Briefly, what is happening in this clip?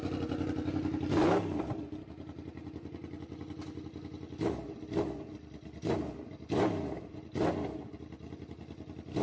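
Yamaha R1 crossplane inline-four with an aftermarket VooDoo exhaust idling steadily.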